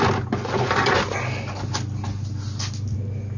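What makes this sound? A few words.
cardboard box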